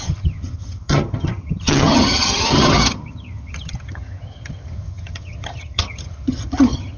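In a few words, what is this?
impact driver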